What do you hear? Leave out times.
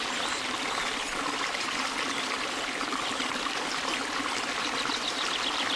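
Steady rushing outdoor background like running water.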